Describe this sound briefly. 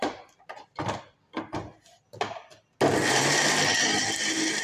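A stainless-steel jar clatters and knocks as it is set and locked onto an electric mixer grinder.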